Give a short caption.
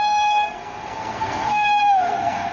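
Train horn sounded in two long blasts.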